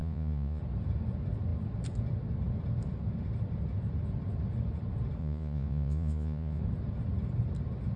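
A steady low rumble of background room noise, with a few faint light ticks.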